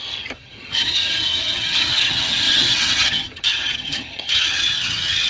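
Steady whirring mechanical hum and din of arcade machines around a claw-crane game, starting about half a second in.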